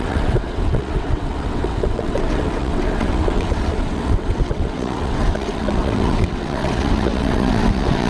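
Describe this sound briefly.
Wind buffeting an action camera's microphone on a moving bicycle: a loud, steady, rumbling rush of air.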